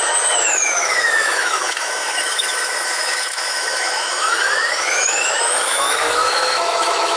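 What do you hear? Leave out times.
Drilling rig machinery noise: first a steady hissing din with a few knocks.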